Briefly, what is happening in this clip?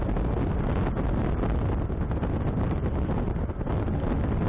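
Loud, steady wind buffeting on an onboard camera microphone in a moving Smart Roadster, with the car's engine and road noise running underneath.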